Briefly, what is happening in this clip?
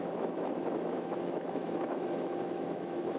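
Outboard motor pushing a small fishing boat along at a steady cruising speed: an even motor hum that holds one pitch, over a steady hiss.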